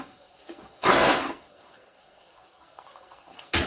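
Electric stick blender grinding cooked meat in a pressure-cooker pot. Its running noise stops just after the start, and it gives one more short burst of about half a second, about a second in.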